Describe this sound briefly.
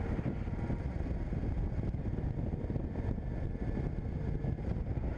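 Motorcycle engine running at road speed, heard with strong wind rush over the microphone.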